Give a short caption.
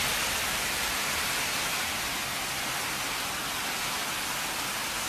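Heavy rain pouring down with runoff water rushing across a road: a steady hiss that swells a little now and then.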